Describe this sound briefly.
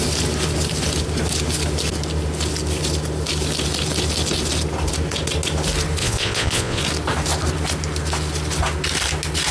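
Rubber-gloved hands working sticky bread dough into buns on parchment paper.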